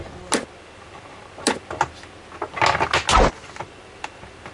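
Hard plastic of a laptop's bottom cover clacking and clicking as it is set down and pressed into place by hand: a few sharp knocks in the first two seconds, then a quick cluster of louder ones about three seconds in.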